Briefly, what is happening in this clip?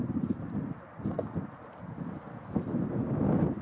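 Goats moving about a pen: hooves knocking and scrabbling on wooden logs and rustling straw.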